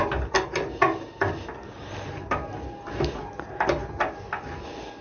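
Screwdriver turning the pivot screw of a cast-iron sewing machine treadle pedal as it is tightened onto a new bearing: a run of irregular clicks and scrapes of metal on metal.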